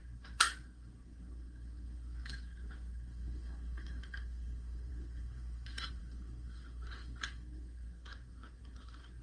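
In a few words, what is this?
Beyblade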